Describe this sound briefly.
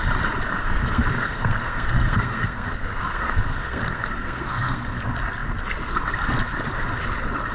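Double-bladed kayak paddle strokes dipping and splashing in the river, with water sloshing around an inflatable kayak's hull, in uneven repeated pulses.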